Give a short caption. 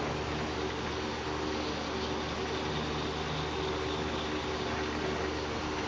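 Powder coating gun spraying on compressed air.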